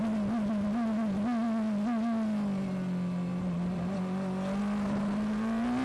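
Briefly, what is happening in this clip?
FIA Formula Two single-seater's turbocharged four-cylinder engine heard onboard at full throttle. It climbs through several quick upshifts, holds steady high revs along a straight.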